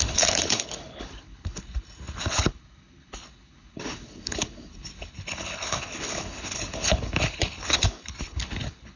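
Foil wrapper of a Pokémon TCG Evolving Skies booster pack being torn open, loud for under a second at the start. This is followed by quieter crinkling of the wrapper and the soft slides and clicks of trading cards being handled and shuffled through by hand.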